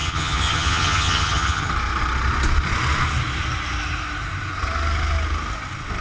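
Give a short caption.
Go-kart engine heard onboard while lapping a track, its revs rising and falling through the corners over a steady low rumble.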